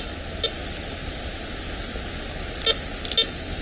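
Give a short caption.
Metal detector giving short, buzzy beeps as its search coil is swept over the ground. There are about ten brief signal tones at irregular intervals.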